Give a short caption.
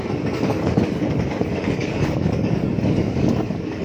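Passenger train coach running along the track, heard from its open doorway.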